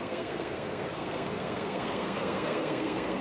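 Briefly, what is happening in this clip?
Steady, even rush of outdoor background noise, with no single sound standing out.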